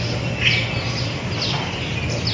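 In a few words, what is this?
rooster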